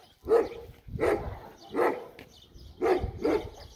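A dog barking repeatedly, about five short barks spread over a few seconds.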